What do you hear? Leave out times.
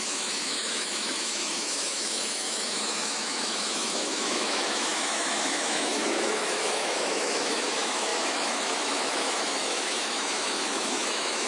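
High-pressure washer jet spraying water through a dirty radiator's fins, a loud steady hiss that flushes dirt out of the clogged core.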